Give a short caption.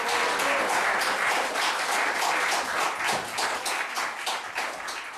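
Audience applause.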